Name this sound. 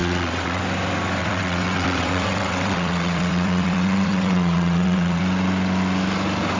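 tracked carrier engine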